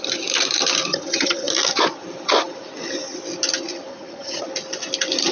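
Dried black-eyed peas dropped by hand into a hollowed pumpkin among dried herbs: faint, irregular small clicks and rustles.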